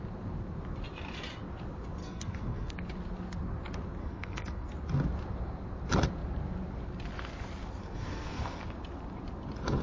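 Cat eating wet food from a steel dish: chewing and licking with scattered clicks and a few louder knocks against the metal, over a steady low background rumble. Near the start, food is squeezed from a pouch onto the dish.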